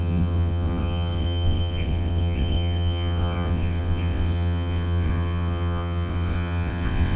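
Wind rumbling on the phone's microphone, with faint high chirps and whistles between about a half and three seconds in.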